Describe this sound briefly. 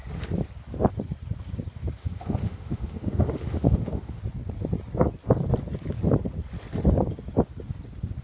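Wind buffeting the microphone: an uneven low rumble that swells and drops.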